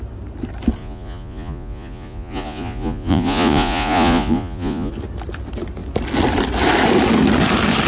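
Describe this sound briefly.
Handling noise from a Louis Vuitton Speedy 30 coated-canvas handbag being turned over and moved close to the microphone: a few light clicks.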